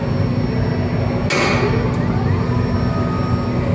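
A single sharp knock about one and a half seconds in, ringing briefly, over a steady low hum.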